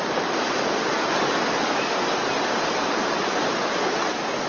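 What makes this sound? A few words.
floodwater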